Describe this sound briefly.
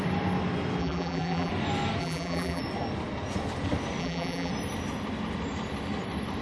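2011 NABI 40-SFW transit bus under way, heard from inside the cabin.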